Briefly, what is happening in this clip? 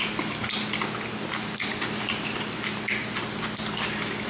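Close-mouthed chewing and biting of a Subway Philly cheesesteak sandwich: crunchy bites into the crusty bread edge and wet mouth clicks come at irregular moments.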